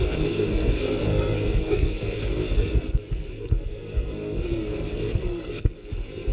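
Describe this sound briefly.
Jet ski engine running steadily at high revs, around 6,200 rpm at cruising speed, with wind buffeting the open microphone.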